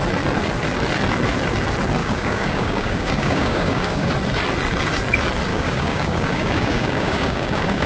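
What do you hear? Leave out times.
A vehicle moving at speed: a steady rush of running and wind noise with no clear engine note and no sudden events.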